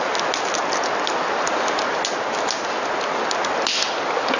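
Scattered sharp clicks and snaps, about six of them, the loudest near the end, over a steady hiss.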